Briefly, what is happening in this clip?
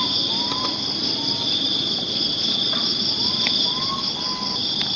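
Steady insect chorus, a continuous high-pitched trilling at several pitches, with faint short chirps recurring over it.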